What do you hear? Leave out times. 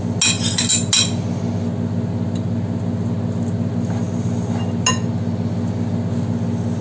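A spoon scraping and clinking against a glass mixing bowl and a ceramic plate while crumbled cheese is scraped into a thick vegetable batter and stirred.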